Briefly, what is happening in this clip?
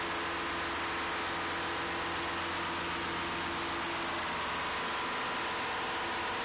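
Detroit Diesel 8V92 two-stroke V8 marine diesel running, loud and steady, heard in the engine room.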